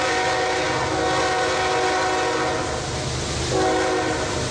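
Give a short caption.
CSX diesel freight locomotive sounding its multi-note air horn in a long series of blasts as it approaches, over the steady low rumble of the train.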